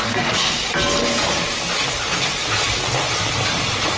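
Ground Italian sausage and bacon sizzling as they brown in an enamelled Dutch oven, stirred and scraped with a wooden spoon. A sharp knock with a short ring comes about a second in.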